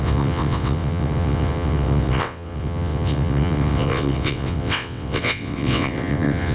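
A small spoon clinking and scraping against a jar and a glass cup as turmeric powder is scooped out and tipped in. There is one sharp clink about two seconds in and a run of light taps later, over a steady low hum.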